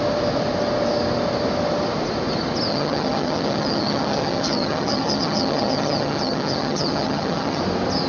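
Steady rumble of a passing container ship and a small harbour boat close offshore, with a faint engine hum in it. From about two seconds in, a small bird chirps over it in quick, short, falling calls, several a second.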